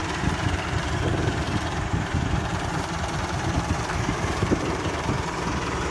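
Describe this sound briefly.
Massey Ferguson 385 tractor's four-cylinder diesel engine running steadily with a heavy rumble.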